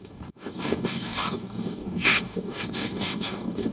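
Large kitchen knife cutting up raw beef ribs on a cutting board: scattered soft knocks and clicks, with one short, sharp rasp a little past halfway.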